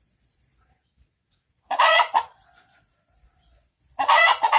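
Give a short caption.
Hen's egg-laying cackle: runs of short clucks, each run ending in a loud, drawn-out squawk.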